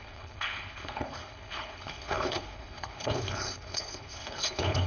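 Metal parts and tools clinking and knocking together as they are handled, a string of irregular knocks with a few sharper ringing clanks, the loudest near the end.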